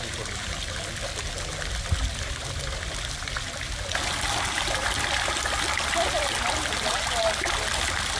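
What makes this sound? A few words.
fountain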